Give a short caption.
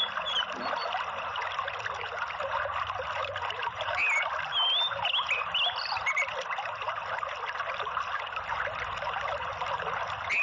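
Steady trickling, running water.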